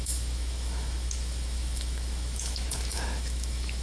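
A few faint computer mouse clicks, the sharpest one just after the start and a small cluster a little before the three-second mark, over a steady low electrical hum.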